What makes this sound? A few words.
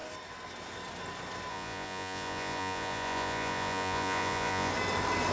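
freight train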